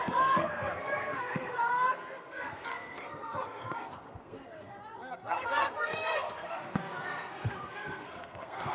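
A basketball bouncing on a hardwood court during play, with players' voices calling out.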